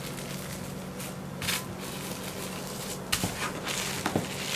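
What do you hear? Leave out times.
Plastic cling wrap crinkling and rustling as hands fold it around a block of dough and press it flat on a wooden cutting board, in faint scattered crackles with a few louder patches of rustling.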